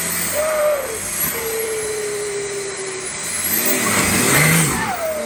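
Nissan Patrol's turbocharged engine revving in surges under load as it crawls over a rock obstacle, loudest a little before the end. A whine slides slowly down in pitch across the whole stretch.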